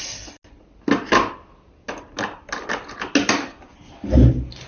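Coloured pencil scratching across paper in short, quick strokes, about three a second, as a new pencil is tried out, with a dull thump about four seconds in.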